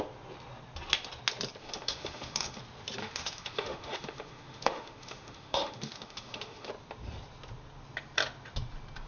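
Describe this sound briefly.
Irregular clicks and clunks of a Kangaroo nut-milk maker's jug and lid being handled and seated on its base.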